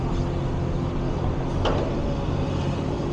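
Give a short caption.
Komatsu hydraulic excavator's diesel engine running steadily on a demolition site.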